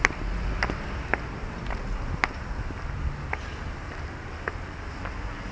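Footsteps climbing stone stairs: sharp shoe taps on the stone about twice a second, over a steady low rumble.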